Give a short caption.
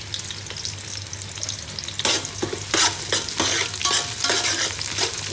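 Sliced onions sizzling in hot coconut oil and vegetable oil with whole spices in an aluminium pot, a steady hiss over a low hum; they are to be fried only lightly, not browned.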